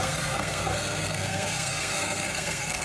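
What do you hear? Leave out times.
Electric arc welding inside the bore of a badly rusted D24 engine cylinder liner.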